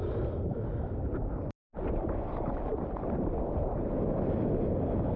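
Water rushing and splashing against an action camera's waterproof housing, with wind buffeting the microphone into a heavy rumble, as a surfboard pushes through whitewater and onto a wave. The sound cuts out completely for a moment about one and a half seconds in.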